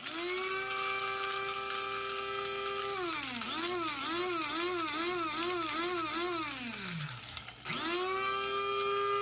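Small electric blade coffee grinder chopping dried beef bouillon. Its motor spins up and runs at a steady pitch, then its pitch dips and rises about twice a second for a few seconds before it winds down and stops. About seven and a half seconds in it starts again and runs steadily.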